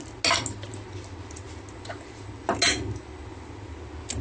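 A metal spoon clinking against a stainless steel bowl as marinated chicken is mixed: about five sharp clicks, irregularly spaced, over a faint low hum.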